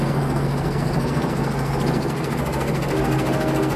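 Robinson R44 helicopter in flight heard from inside the cabin: its six-cylinder piston engine and rotor make a loud, steady drone with a low hum and a fast, even rotor beat.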